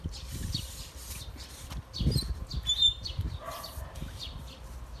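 A long-handled skimmer net sweeps and splashes through a small garden pond as it scoops out algae, with louder swishes about two to three seconds in. Small birds chirp in the background.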